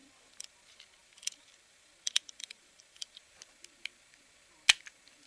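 Small plastic clicks and ticks as the camper shell of a die-cast Dodge Ram 1500 toy pickup is worked at by hand. One sharp snap about four and a half seconds in comes as the camper comes free.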